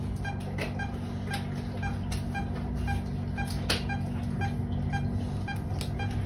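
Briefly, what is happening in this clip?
Veterinary patient monitor giving evenly spaced short beeps in time with the anaesthetised dog's pulse, over a steady low hum of theatre equipment. A few sharp metallic clicks of surgical instruments break in.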